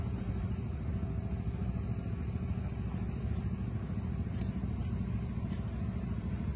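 Steady low rumble of wind buffeting the microphone on an open seashore, with the sea behind it.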